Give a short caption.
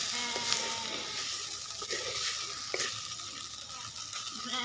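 Fish pieces sizzling as they fry in a clay pot over a wood fire, stirred with a wooden spatula.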